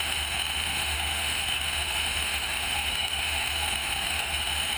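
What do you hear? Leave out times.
Light single-engine airplane in cruise flight: the steady drone of its piston engine under loud, even wind rush on a camera mounted outside the aircraft.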